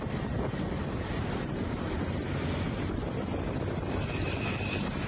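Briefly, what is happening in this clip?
Steady, loud wind rumble on the microphone of a moving motorcycle, with the bike's engine and road noise underneath.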